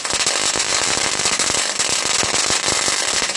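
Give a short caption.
Wire-feed (MIG) welding arc crackling steadily as a bead is laid on a lock part.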